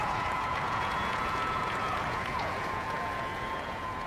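Audience applause and cheering from a large crowd, fading away steadily as it goes on.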